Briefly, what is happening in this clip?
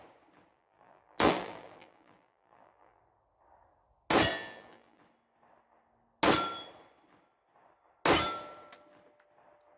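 A PSA Dagger 9mm compact pistol firing 124-grain full metal jacket rounds in slow, aimed fire.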